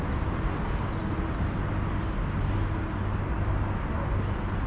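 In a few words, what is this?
traffic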